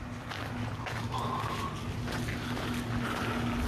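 Hiking footsteps crunching on a gravel path, faint and irregular, over a faint steady low hum.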